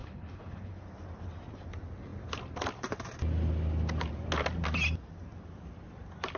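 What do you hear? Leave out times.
Skateboard on concrete flatground: a run of sharp clacks as the tail pops and the board slaps and clatters on the ground during attempted flip tricks, one of them ending with the board flipped upside down.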